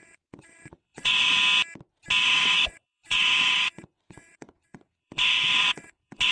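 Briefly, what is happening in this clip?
Fire alarm sounding the temporal-three pattern.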